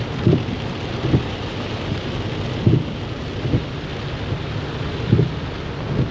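Steady rain falling, with six short dull low thumps on the microphone spread through it.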